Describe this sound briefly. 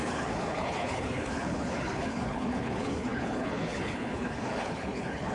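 Long double-stack container train of well cars rolling past: a steady, loud rumble of steel wheels on rail with rhythmic clacking over the rail joints.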